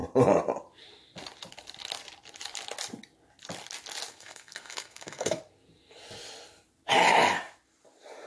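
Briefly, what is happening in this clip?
Plastic food packaging crinkling and rustling in irregular bursts as it is handled and pulled open.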